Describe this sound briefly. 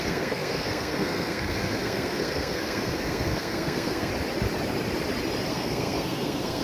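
Steady rushing noise from a geothermal field's steaming fumaroles and hot-spring water, with low wind gusts buffeting the microphone.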